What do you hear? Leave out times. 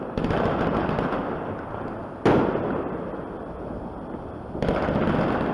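Aerial fireworks shells going off.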